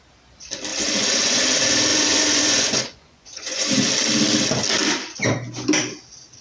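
Sun Special industrial straight-stitch sewing machine sewing bias binding onto the edge of a rug. It starts about half a second in and runs steadily for about two and a half seconds, stops briefly, then runs again. A few sharp clicks follow near the end.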